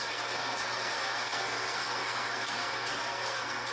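Large audience in a concert hall applauding steadily.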